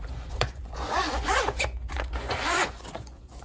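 Zip of a fabric zip-around pencil case being pulled open, a run of rasping zipper strokes that dies down near the end as the case lies open.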